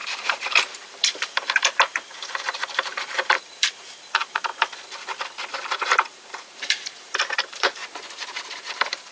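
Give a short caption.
Small screwdriver backing out the bottom-cover screws of a laptop: irregular sharp clicks and short scratches of the bit in the screw heads, with the small screws and tool tapped down on a plastic-covered surface.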